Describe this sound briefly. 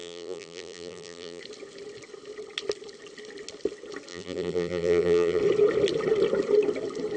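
Scuba diver breathing through a regulator underwater.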